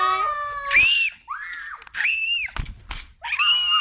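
Young girls screaming with excitement as they coast down a slope on bicycles: a long drawn-out shout of "go", then three high-pitched screams about a second apart.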